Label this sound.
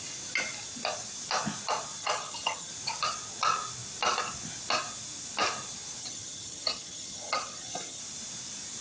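spoon in bowl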